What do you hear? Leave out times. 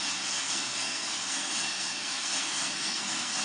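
Coffee-Tech FZ-94 lab drum roaster running mid-roast: a steady rushing noise of its fan and the coffee beans tumbling in the rotating drum.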